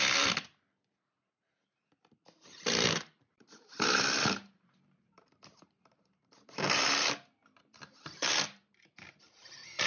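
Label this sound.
power tool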